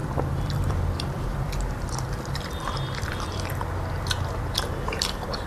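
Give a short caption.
Close-miked chewing and mouth smacking of a person eating dal and rice by hand, with many short wet clicks throughout and a steady low hum underneath.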